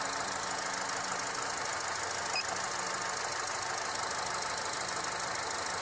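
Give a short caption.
Honda CR-V engine idling with the hood open, a steady mechanical hum and whir.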